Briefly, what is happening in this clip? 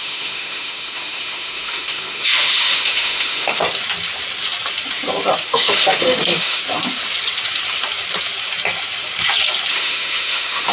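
Battered chicken pakoda pieces deep-frying in hot oil in a kadai, the oil sizzling with many sharp crackles and pops.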